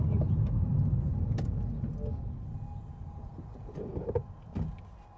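Car road noise and engine rumble dying away as the car slows to a stop, with a few knocks about three and a half to four and a half seconds in, leaving a much quieter idle.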